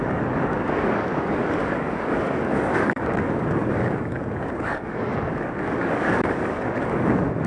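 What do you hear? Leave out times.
Skis running over groomed snow during a downhill run, a steady hiss and scrape that swells slightly on turns, mixed with wind rushing over a helmet-mounted camera's microphone.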